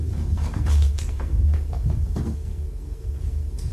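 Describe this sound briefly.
Kittens running and wrestling: scattered light knocks, thumps and scuffles, over a steady low hum.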